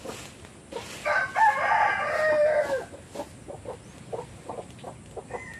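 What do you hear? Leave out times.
Roosters crowing.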